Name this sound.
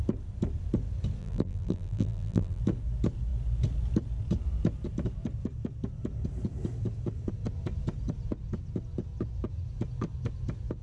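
mortar and pestle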